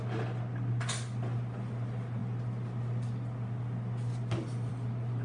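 Cardboard card-deck box handled in the hands: a few short scrapes and taps, the loudest about a second in and again about four and a half seconds in, over a steady low hum.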